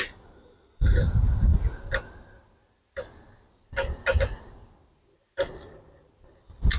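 Several sharp clicks of a long-reach utility lighter's trigger, a couple of seconds apart, mixed with short bursts of knocking and rustling as the lighter is worked against a cast-iron hibachi grate to light lighter-fluid-soaked charcoal.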